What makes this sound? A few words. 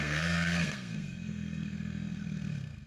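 dirt bike engine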